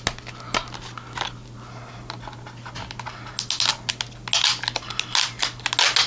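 Thin plastic security seal and wrap being peeled off a DVD case. First a few faint picking clicks, then from about halfway through a quick run of sharp crinkling and tearing rips.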